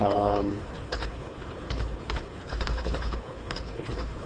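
Computer keyboard typing: irregular, scattered keystrokes while code is entered. Near the start, a short steady hum of a voice, about half a second long, is the loudest sound.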